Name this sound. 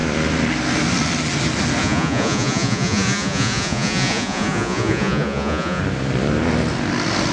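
motorcycle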